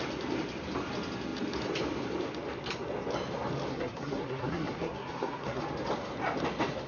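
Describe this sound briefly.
A passenger train of 2016 INKA K1 coaches running along the track, a steady rumble of wheels on rails.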